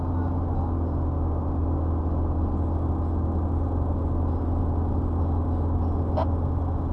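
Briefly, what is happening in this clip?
Engine and tyre noise inside a vehicle's cabin at highway speed.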